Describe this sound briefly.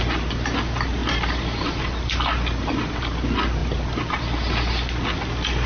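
Chewing a mouthful of green beans close to the microphone: soft, irregular clicks and crunches of the mouth.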